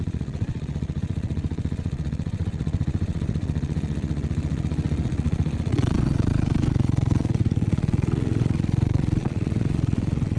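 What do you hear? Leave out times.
ATV engines running on the move, a steady low rumble.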